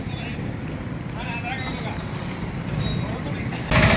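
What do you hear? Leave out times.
People talking back and forth at a roadside, with vehicle noise in the background.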